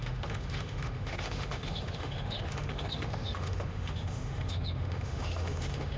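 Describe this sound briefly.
Many newly hatched chicks peeping, a constant overlapping chorus of short high cheeps, over a steady low hum.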